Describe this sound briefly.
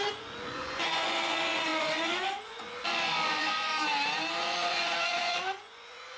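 Corded Dremel rotary tool with a cut-off wheel trimming the ends of steel bolts: a high motor whine whose pitch sags each time the wheel bears into the metal and climbs back as it eases off.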